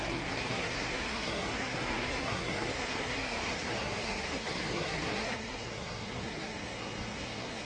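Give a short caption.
Heavy water discharging from a hydroelectric dam's spillway and outlet gates into a turbulent stilling basin: a loud, steady rushing of churning white water.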